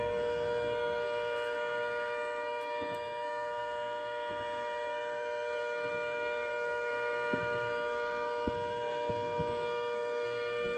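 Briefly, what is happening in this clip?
Rotating siren holding a steady two-note alert tone rich in overtones. It swells and fades gently as the horn turns toward and away, with a few short thumps in the background.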